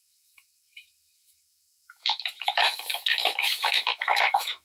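Plastic bag crinkling as it is handled. The crinkling starts about halfway through and runs as a dense crackle for about two and a half seconds, with a last short rustle near the end.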